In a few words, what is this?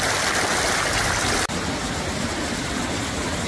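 stream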